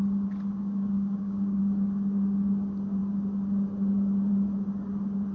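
Steady drone inside a passenger train carriage: one constant low hum over an even rumble, with a faint click about half a second in.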